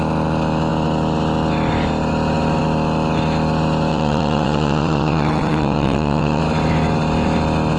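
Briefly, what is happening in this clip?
Pole hedge trimmer running steadily while cutting a ficus hedge.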